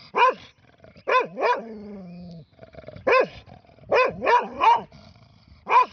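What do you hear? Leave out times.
English Springer Spaniel barking over and over, about ten loud, sharp barks in ones, pairs and a quick run of three.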